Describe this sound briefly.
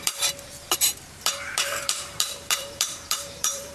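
Hand hammer forging a steel knife blade on a small post anvil.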